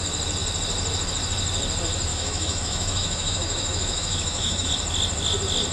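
Crickets chirring steadily in high trills at night, the trill pulsing about three or four times a second near the end, over a faint low hum.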